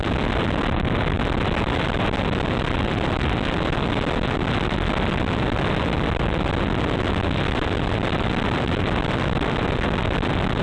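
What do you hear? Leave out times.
Steady, loud rushing noise of an RC Sky Surfer electric motor glider in flight, picked up by its onboard camera: airflow over the microphone mixed with the drone of the motor, unchanging throughout.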